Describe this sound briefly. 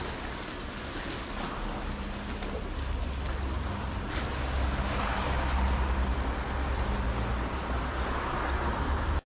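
Lakeshore ambience: wind buffeting the microphone over lapping water.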